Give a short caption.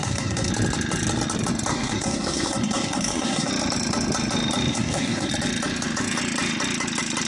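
Tomos Youngster moped's single-cylinder two-stroke engine idling through a chrome Zündapp exhaust, running steadily with an even, rapid firing beat.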